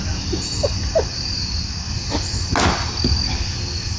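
A single sharp crack of a bat hitting a baseball off a batting tee, about two and a half seconds in, over a steady high-pitched chorus of insects.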